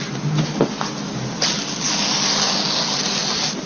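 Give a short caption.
Utility knife slicing through a sheet of headliner foam along the edge of a cardboard sun-visor core: several drawn-out scratchy cuts with small clicks and rustles between them, over a steady low hum.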